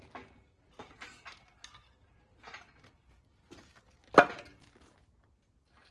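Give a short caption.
Hard objects clanking and knocking as they are handled, some with a short metallic ring.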